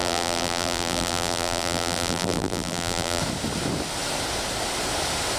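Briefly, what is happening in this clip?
Large surf breaking on a rocky shore: a continuous heavy wash of breaking waves and churning whitewater.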